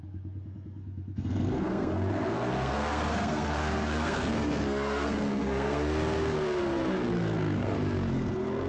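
Small single-cylinder four-stroke motorcycle engine idling, then revved hard about a second in, its pitch climbing and falling repeatedly as the throttle is blipped; very loud.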